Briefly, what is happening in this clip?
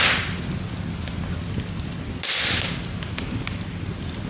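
Wood logs burning in an open fireplace.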